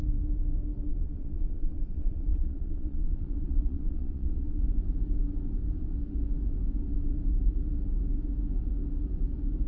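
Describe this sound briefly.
Steady low rumble with a constant drone from the engines of the ferry Yukari, heard inside a passenger lounge.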